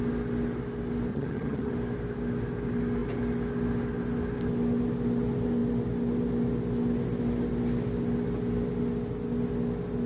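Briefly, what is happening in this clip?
Terrarium waterfall pump and fogging system running: a steady electric hum over a soft hiss.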